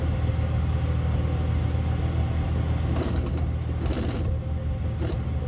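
Pneumatic impact nut driver running flat out on a seized left-hand-threaded nut of a Moto Morini Corsarino 48cc four-stroke engine: a continuous, rapid mechanical rattle, harsher and hissier in patches around the middle.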